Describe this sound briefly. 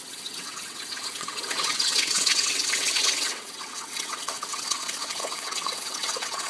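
Open kitchen faucet running a thin stream, about 0.9 gallons a minute, into a plastic bucket: a steady splashing hiss of water.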